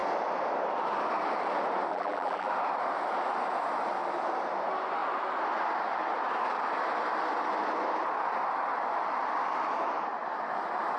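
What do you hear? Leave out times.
Steady roar of motorway traffic: lorries and cars passing at speed, mostly tyre noise on the road, swelling and easing as each vehicle goes by.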